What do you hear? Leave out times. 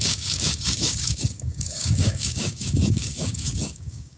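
Stone roller ground back and forth on a flat stone grinding slab (pata-varvanta), crushing onion and coriander seeds into a paste.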